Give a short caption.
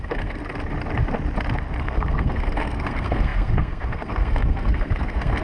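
Mountain bike rattling over a rocky trail, its tyres on loose stone giving many short knocks, with wind buffeting the microphone.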